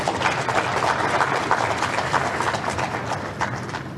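Audience applauding, a dense patter of many hands clapping that swells about half a second in and thins toward the end, with some laughter.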